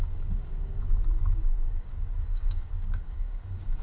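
Computer keyboard typing: quiet, irregular keystrokes entering a line of text, over a steady low hum.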